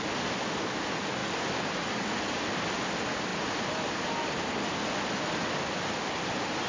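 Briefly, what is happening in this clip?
Steady, loud rush of whitewater rapids, an even wash of water noise without breaks.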